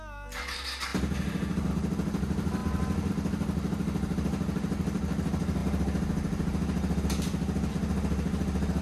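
Suzuki DR650's single-cylinder four-stroke engine starting about a second in and then running steadily with a fast, even pulse, before stopping abruptly near the end.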